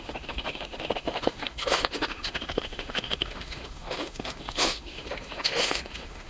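Close-miked eating of roasted chicken: biting and chewing with irregular crunchy, crackling clicks.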